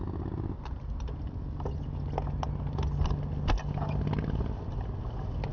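Bicycle rattling over rough asphalt: irregular sharp clicks and knocks over a steady low rumble of road and wind noise.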